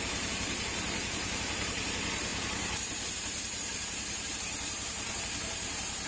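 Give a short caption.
Large band-saw sawmill running steadily, its blade cutting through palm-trunk wood as logs and planks are fed along the table.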